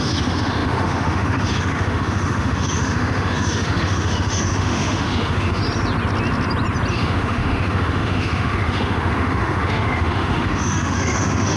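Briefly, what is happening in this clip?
Small birds chirping and singing over a steady background hum.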